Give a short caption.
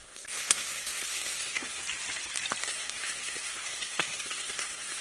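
Burger patties frying in a skillet over a campfire: a dense, steady sizzle with many sharp pops.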